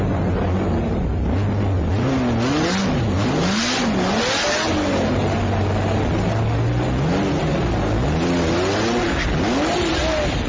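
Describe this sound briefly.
A car engine running hard and loud, its pitch repeatedly rising and falling as it revs up and drops back, over a steady rush of road and wind noise.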